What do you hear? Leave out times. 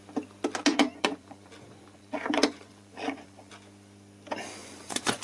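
Metal clicks and clinks of an adjustable wrench working the nut of a guitar volume potentiometer, tightening it down onto the top of a semi-acoustic guitar, in several short clusters.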